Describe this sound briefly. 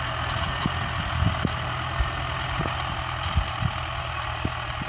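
Tractor engine running steadily under load as it pulls a disc plough through dry soil, with a steady whine over the hum and a few scattered sharp clicks. It slowly grows fainter as the tractor moves away.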